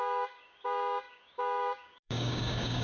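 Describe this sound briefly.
A car horn sounds four short, evenly spaced honks.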